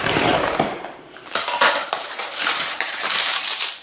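Cardboard parcel being opened by hand: tearing and crinkling of cardboard and packaging, as a run of scratchy rustles and crackles with a brief lull a little over a second in.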